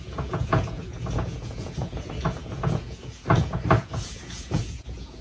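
Small paintbrush dabbing and stroking on a canvas: a faint, irregular patter of light taps and scratches, with a cluster of louder taps about three and a half seconds in.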